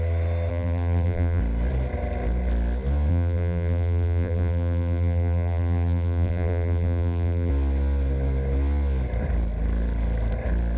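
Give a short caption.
Stand-up jet ski's engine running hard.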